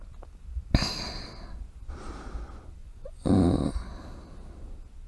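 A woman breathing softly close to the microphone: several slow breaths, a few seconds apart.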